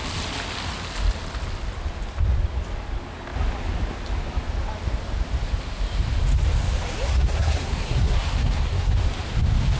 Soundscapes > Urban
cars on the street